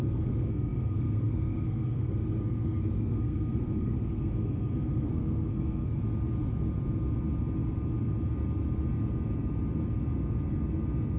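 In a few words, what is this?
jet engine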